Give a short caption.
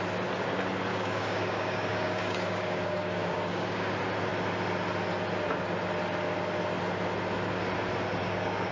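Hitachi KMC 520 BTV long-reach demolition excavator running steadily at work: a constant diesel drone with a steady whine on top.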